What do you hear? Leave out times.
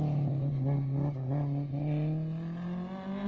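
Historic rally car engine revving up and down over and over.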